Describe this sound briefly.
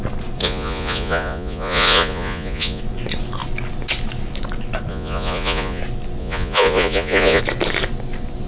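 Biting into and chewing a whole peeled pineapple with no hands, close to the microphone: crunching bites and chewing of the fibrous flesh, coming at irregular intervals.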